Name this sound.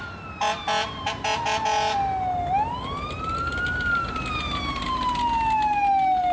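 fire engine siren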